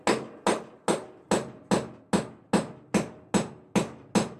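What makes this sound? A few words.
hammer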